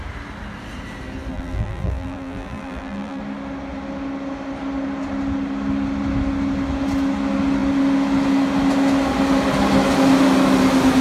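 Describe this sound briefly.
Eurostar Class 373 high-speed train running slowly past, its steady low electric hum growing louder as it nears. Before that comes a rumble of rolling wheels with many sharp clicks.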